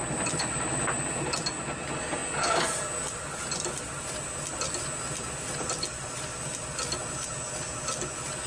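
A small metalworking lathe running, its spindle turning a brass flywheel blank with a steady mechanical hum, a constant high whine and light ticking. A tapered pin reamer is being fed into the blank's bore, with a brief louder swell about two and a half seconds in.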